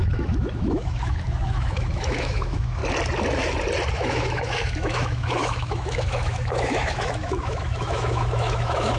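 Pool water splashing and churning from a swimmer's flutter kick as he floats on his back, a continuous run of irregular splashes.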